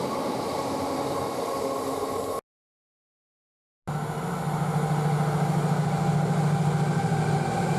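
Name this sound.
freight train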